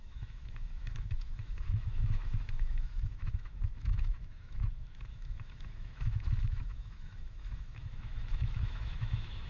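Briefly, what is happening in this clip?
Cross-country mountain bike descending dirt singletrack, heard from a camera mounted on the bike or rider: a steady low rumble of wind and trail vibration with constant rattling and knocks as the tyres run over roots and rocks.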